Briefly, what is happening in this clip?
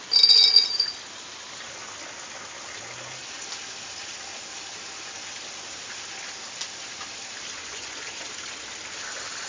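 Glass jars being packed with fish pieces by hand over a steady stream-like water background.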